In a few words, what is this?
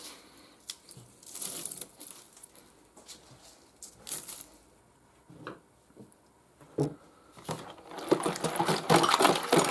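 pouring liquid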